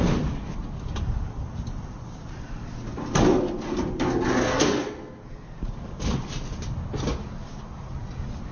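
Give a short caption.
Knocks, thumps and scraping from a heavy electric range with a glass cooktop being handled and shifted, with a run of irregular clatters through most of the time.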